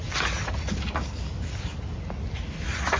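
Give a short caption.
Paper pages of a Dingbats notebook being turned by hand.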